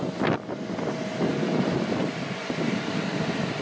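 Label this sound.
siren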